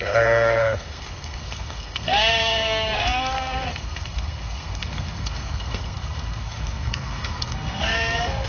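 Zwartbles sheep bleating: five drawn-out bleats in all, one ending right at the start, one about half a second in, two back to back around two and a half to three and a half seconds in, and one more near the end.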